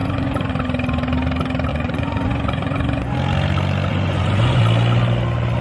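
Small engine of a homemade miniature construction machine running steadily; its note drops to a lower pitch about three seconds in.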